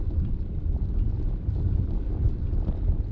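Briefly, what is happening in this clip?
Wind buffeting the microphone of a camera carried on a moving bicycle: a steady low rumble.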